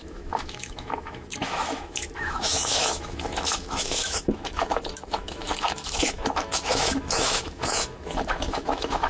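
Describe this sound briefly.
Close-miked eating: a person slurping spicy instant noodles coated in cheese sauce and chewing them, with wet smacking clicks.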